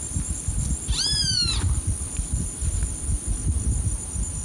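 Great kiskadee giving a single call about a second in, rising then falling in pitch and lasting under a second, over a steady high insect buzz and low wind rumble.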